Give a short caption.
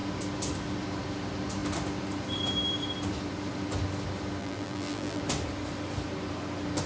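Steady mechanical hum of commercial kitchen equipment, with scattered clanks and knocks.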